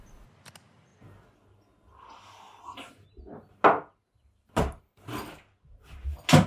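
A person packing up and grabbing a backpack: rustling of fabric and a few sharp knocks and thuds, the loudest near the end.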